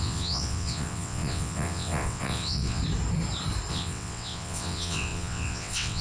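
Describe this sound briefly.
Small birds chirping.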